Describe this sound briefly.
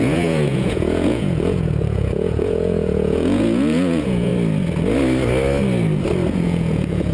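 Dirt bike engine being ridden, its pitch climbing and falling back again and again as the throttle opens and closes, heard close up from the rider's own camera.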